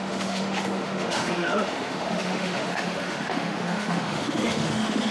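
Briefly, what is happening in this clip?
A steady low engine hum with scattered sharp clicks over it.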